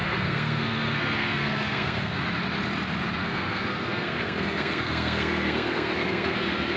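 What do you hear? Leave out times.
Road traffic of cars and motorcycles passing one after another, engine notes coming and going without a break.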